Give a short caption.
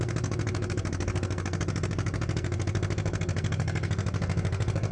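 John Deere two-cylinder tractor engine working hard under load as it pulls a weight-transfer sled, its exhaust popping in a rapid, steady beat.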